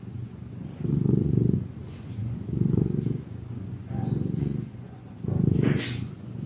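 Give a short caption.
Tabby cat purring close up.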